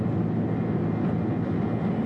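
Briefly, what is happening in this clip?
Inside the cabin of a Boeing 747-400, its four GE CF6-80C2B1F engines at takeoff power through the takeoff roll and climb-out: a loud, steady, dense rumble.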